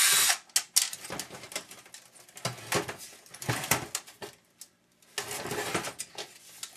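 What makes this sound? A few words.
power drill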